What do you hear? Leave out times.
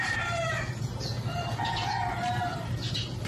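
A rooster crowing: two crows in a row.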